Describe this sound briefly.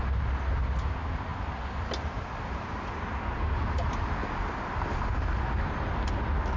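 Outdoor ambience: wind rumbling on the microphone over a steady background hiss, with a few faint clicks.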